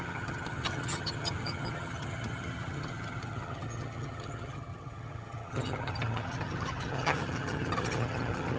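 Shantui SD16 crawler bulldozer's diesel engine running with a steady low drone, with clicking and clanking from its steel tracks. The engine eases off briefly about four and a half seconds in, then picks up again.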